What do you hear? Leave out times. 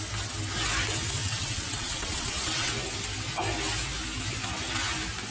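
Wooden spatula stirring cluster bean poriyal in an earthenware pot: soft scraping strokes over a faint sizzle.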